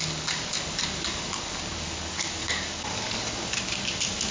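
Small kitchen knife cutting and scraping morel mushrooms clean, heard as faint, irregular sharp clicks.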